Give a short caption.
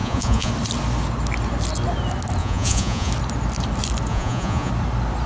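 Hand squeezing and kneading oobleck, a cornstarch-and-water mix, in a bowl: faint, irregular wet clicks and crackles.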